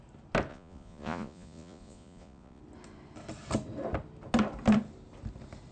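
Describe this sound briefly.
Small silver trading-card boxes being handled on a desk: sharp knocks and clacks as they are picked up and set down, about seven in all.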